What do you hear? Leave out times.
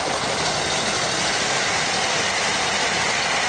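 Gauge 1 live-steam model locomotive running past with its coaches.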